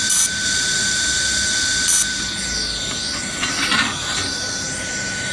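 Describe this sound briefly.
Handheld fiber laser welder on stainless steel sheet.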